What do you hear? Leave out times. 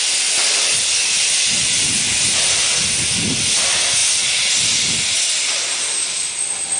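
Small steam railmotor hissing steam.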